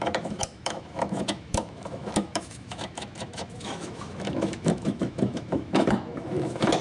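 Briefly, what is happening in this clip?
Irregular small metallic clicks and knocks from hand tools and fingers working a car battery's terminal clamp.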